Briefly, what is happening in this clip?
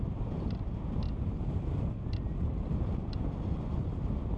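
Wind buffeting the microphone with a heavy, steady rumble, with a few faint light ticks now and then.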